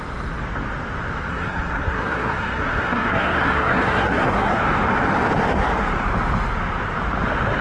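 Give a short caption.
Road traffic on a street.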